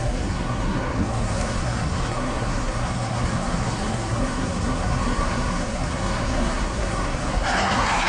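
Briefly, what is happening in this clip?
Steady low rumble and hum of construction machinery, like cement being poured into a big barrel.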